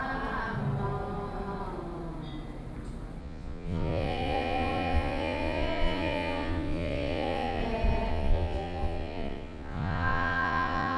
Mengjia Longshan Temple, Taipei City - chanting
walking around in the Temple, hundreds of old woman are sitting in the temple chanting together, Sony PCM D50 + Soundman OKM II
萬華區 (Wanhua District), 台北市 (Taipei City), 中華民國, 25 May, 09:03